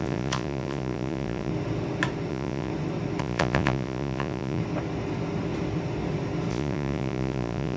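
Metal spoon stirring corn kernels in batter, clicking lightly against a plastic mixing bowl several times in the first half, over a steady background hum.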